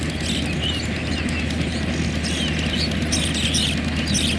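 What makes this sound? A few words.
birds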